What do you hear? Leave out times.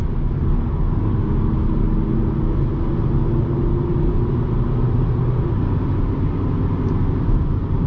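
BMW 220d xDrive's four-cylinder diesel car cruising at motorway speed: a steady low engine and road rumble, with the engine note drifting slightly in pitch now and then.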